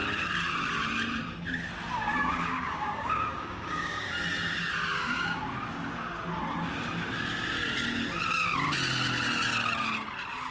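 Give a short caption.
Mostly stock Nissan 370Z's 3.7-litre V6 revving up and down while the car spins donuts, its rear tyres squealing in long, wavering screeches.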